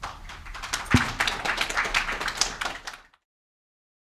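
Audience applauding: a dense scatter of hand claps that stops abruptly a little over three seconds in when the sound cuts off, with one low thump about a second in.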